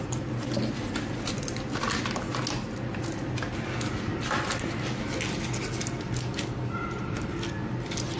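Scattered light taps and clicks of cheese slices and hands handling a stainless-steel blender jar, over a steady low hum.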